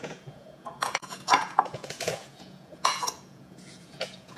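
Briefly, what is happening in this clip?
A metal fork clinking and tapping against a glass baking dish and a ceramic bowl as fruit pieces are moved into the bowl.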